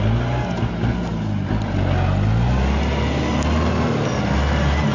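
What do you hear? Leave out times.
Kubota M7040 tractor's four-cylinder diesel engine running under load while pulling a tine tillage implement through soil, its pitch rising and falling.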